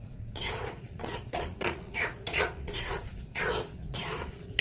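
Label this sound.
spatula stirring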